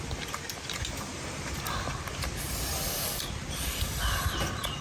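Scattered light clicks of cooked snail shells being handled and picked at with pins, with soft eating sounds between them.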